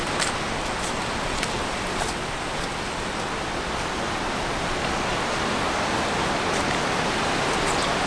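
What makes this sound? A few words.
traffic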